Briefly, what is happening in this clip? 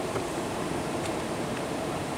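Steady rushing of strong wind around a car, heard from inside the cabin during a snowstorm.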